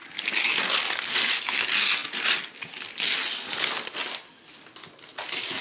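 Christmas wrapping paper being ripped and crumpled off a boxed present: a run of tearing and crinkling for about four seconds, a short lull, then more crinkling near the end.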